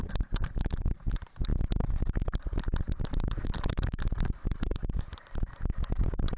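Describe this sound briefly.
Wind buffeting and rumbling over an action camera's microphone while riding fast down a snowy slope, mixed with the scrape of sliding over snow; loud and distorted.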